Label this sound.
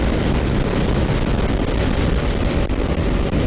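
motorcycle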